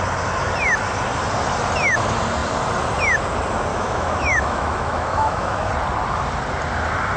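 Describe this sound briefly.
Road traffic passing at an intersection, a steady rumble and hiss.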